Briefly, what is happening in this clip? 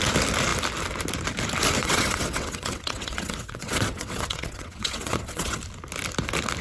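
Tissue paper crinkling and rustling as a sticker seal is peeled off it and the wrapping is folded open, with many small crackles and two soft low thumps.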